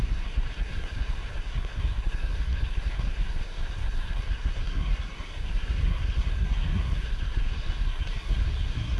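MiG-29's twin RD-33 turbofan jet engines running in flight, heard from a camera mounted outside the fuselage, with a steady high whine over a heavy, uneven rumble of wind buffeting the microphone. The rumble eases briefly about five and a half seconds in.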